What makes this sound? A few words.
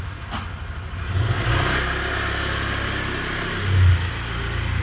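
car engine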